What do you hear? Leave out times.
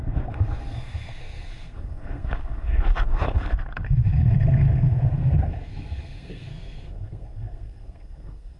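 Scuba breathing through a regulator, heard underwater.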